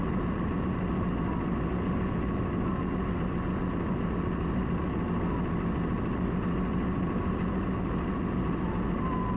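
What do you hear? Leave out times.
New Holland compact tractor's diesel engine running steadily at idle, heard up close from the operator's seat: a low hum with a faint higher whine over it.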